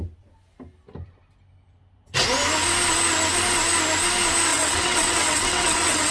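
A 2007 BMW N52 inline-six being cranked over by its starter motor, with coils and injectors unplugged so it does not fire, for a compression test. The cranking starts about two seconds in after a few light knocks, runs steadily with an even pulsing for about five seconds, and cuts off suddenly. The gauge on cylinder one reads zero: no compression in that cylinder.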